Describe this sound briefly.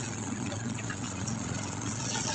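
Engine of a small motorboat running steadily, with a low hum that grows somewhat louder.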